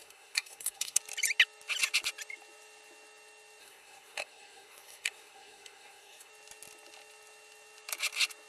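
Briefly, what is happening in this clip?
Ink blending tool dabbed on an ink pad and rubbed over cardstock.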